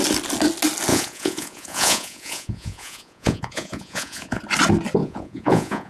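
Clear plastic shrink-wrap being ripped off a sealed trading card box and crumpled: irregular crinkling rips and rustles with brief pauses.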